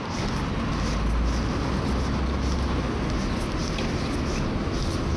Soundscapes > Urban
car sound 5
Car, passing, studded, tires